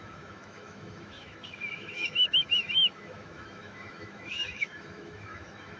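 A bird calling: a quick run of about five high, arching chirps, then one more short call a second and a half later.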